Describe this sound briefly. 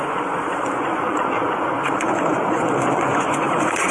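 Dashcam car-interior sound.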